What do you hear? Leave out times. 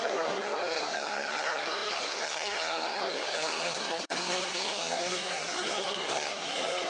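Several 500cc single-cylinder speedway motorcycles racing flat out, a loud continuous din of open exhausts whose pitch wavers up and down as the bikes pass and take the bend.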